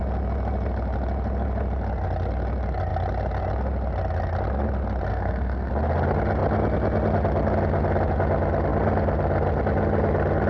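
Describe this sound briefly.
A boat's big exposed inboard engine, with a blower on top, running steadily.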